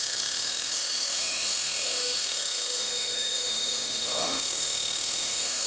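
Thrall DHD-58 petrol jackhammer, with a 32.6 cc single-cylinder two-stroke engine, running and hammering a pointed chisel into rock. The engine pitch sweeps up briefly about four seconds in.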